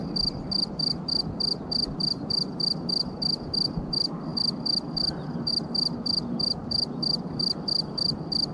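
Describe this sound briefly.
A cricket chirping steadily.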